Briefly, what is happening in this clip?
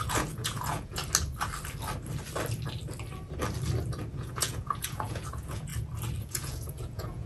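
Two people chewing food eaten by hand.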